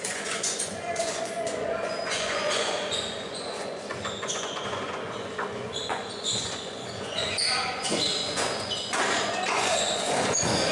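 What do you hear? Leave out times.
Basketballs being handled.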